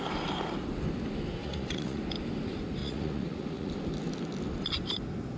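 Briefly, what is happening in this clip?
Stainless-steel hand-crank coffee grinder grinding coffee beans: a continuous crunching, rasping grind of the burrs as the crank is turned.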